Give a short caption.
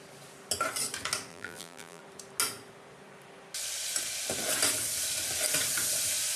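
Chicken frying in hot oil in an aluminium pressure cooker. A few light knocks come first.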